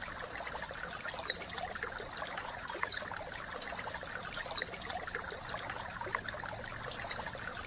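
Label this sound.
white-eye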